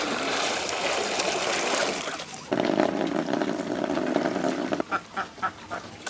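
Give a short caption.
Water poured from a bucket into a plastic basin in four long pours, the last one deeper in tone. A short call from the farmyard fowl comes between the third and fourth pours.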